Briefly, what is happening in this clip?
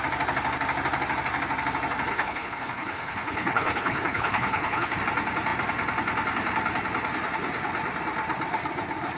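Mini tractor's engine running steadily under load while its hydraulics raise a tipping trailer bed.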